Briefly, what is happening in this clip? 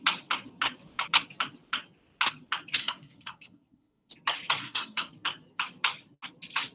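Marker writing on a board: quick, irregular short tapping and scraping strokes as numbers and symbols are written, over a low steady hum.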